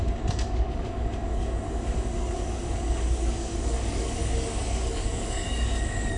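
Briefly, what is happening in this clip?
Amtrak California Zephyr passenger train rolling along, heard from inside the car.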